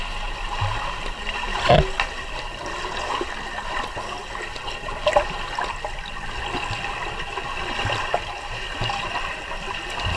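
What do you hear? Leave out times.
Muffled water gurgling and sloshing heard through a submerged camera as a swimmer does front crawl, with a faint steady hum underneath.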